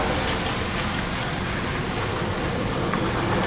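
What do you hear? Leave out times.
Diesel locomotive's multi-note air horn on a loaded coal train sounding two long blasts.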